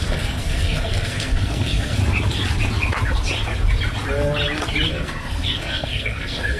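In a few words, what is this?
bird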